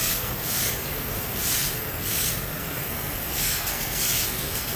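Hissing that comes and goes in short spells, over a steady low hum.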